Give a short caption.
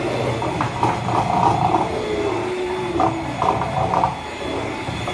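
Electric hand mixer running, its beaters whirring through cake batter in a stainless steel bowl with a steady, fast rattle.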